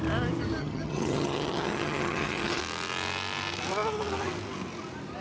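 A motor running, its pitch rising for about half a second and then holding for some two seconds more, the loudest sound in this stretch, with brief voices before and after.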